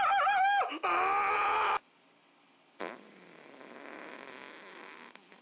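A loud, high, buzzy fart-like noise that wavers and bends in pitch for about two and a half seconds and then cuts off suddenly. About a second later a soft hiss starts and runs for a couple of seconds.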